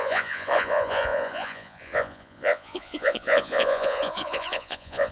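Dog barking and yipping repeatedly, agitated by a stuffed toy tiger.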